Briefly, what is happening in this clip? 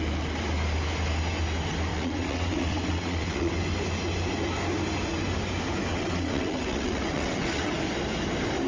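Freight train's grain hopper wagons rolling past at speed, a steady loud rumble of wheels on rail. A low drone.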